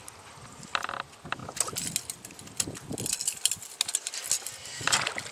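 Fishing tackle being worked as slack is reeled in and a jerkbait is pulled through the water: a run of quick clicks and rattles, thickest in the middle of the stretch.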